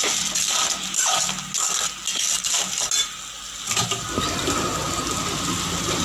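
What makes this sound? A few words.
ladle stirring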